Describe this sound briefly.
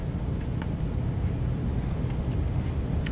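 A steady low rumble of room noise, with scattered light laptop keyboard clicks as a command is typed into a terminal.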